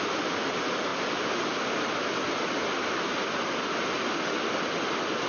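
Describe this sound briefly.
Large waterfall: a loud, steady rush of heavy falling and churning water.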